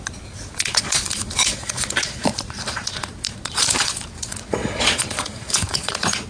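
Foil Digimon card booster pack wrapper being crinkled and torn at by hand, in irregular clusters of sharp crackles starting about half a second in. The pack is stiff and resists tearing open.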